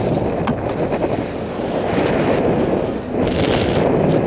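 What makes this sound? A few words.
wind noise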